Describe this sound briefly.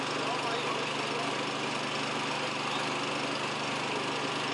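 A steady engine drone runs throughout, with voices faintly underneath.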